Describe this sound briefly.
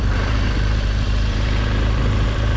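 BMW R1200GS boxer-twin engine running steadily under way, its level staying even throughout.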